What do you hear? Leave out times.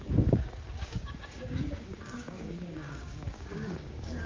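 Indistinct voices of people talking at a distance.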